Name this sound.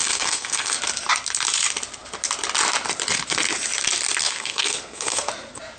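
foil wrapper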